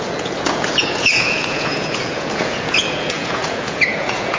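Table tennis rally: the celluloid ball clicking sharply off the bats and the table, with several short, high squeaks of players' shoes on the sports flooring.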